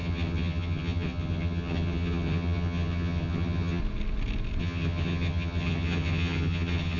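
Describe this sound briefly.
Volkswagen Golf R's turbocharged four-cylinder engine heard from inside the cabin at track speed, over steady wind and tyre noise.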